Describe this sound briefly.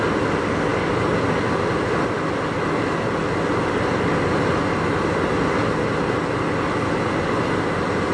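Electric multiple-unit commuter train running slowly as it approaches the platform, a steady running noise with a faint constant hum.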